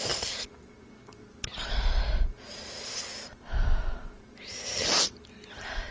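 A woman's breathy huffs and hisses into a close microphone while eating fiery-hot Buldak stir-fried noodles, about six short bursts. The two loudest, about two and four seconds in, thump on the mic.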